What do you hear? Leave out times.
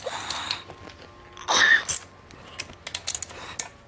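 Irregular metallic clicks and clinks of hand tools and engine parts as a connecting rod cap is unbolted and taken off the crankshaft of a BMW B58 engine. There are short bursts of clatter.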